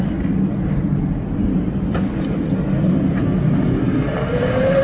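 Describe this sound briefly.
Whine of a quad ATV's electric conversion motor driving away and back.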